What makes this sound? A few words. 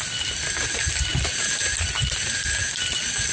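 animal call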